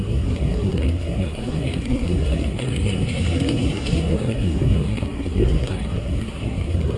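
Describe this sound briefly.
Wind buffeting the microphone while riding a bicycle: a steady, low, gusty rumble.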